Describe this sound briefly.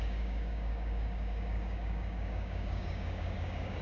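General Motors diesel engine of Irish Rail A-class locomotive A39R running steadily with a deep, even pulse, back in running order after three years out of service.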